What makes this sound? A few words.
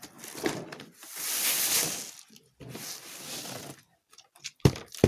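grain pouring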